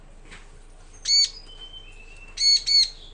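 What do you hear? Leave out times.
Bar-winged prinia (ciblek) calling.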